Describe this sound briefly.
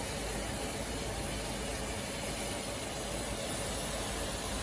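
Torches of a CNC gantry cutting machine cutting through steel plate: a steady hiss of the cutting jets, with a steady hum underneath.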